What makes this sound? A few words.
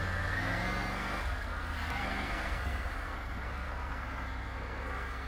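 motorcycle engine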